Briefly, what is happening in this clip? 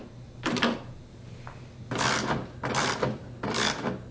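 Hand ratchet with a 3/8-inch socket driving screws home.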